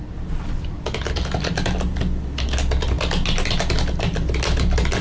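Typing on a computer keyboard: a quick, uneven run of key clicks starting about half a second in, over a low steady hum.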